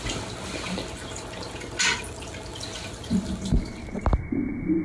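A small splash at the water surface of a home aquarium about two seconds in, over faint dripping water, followed by two dull knocks near the end.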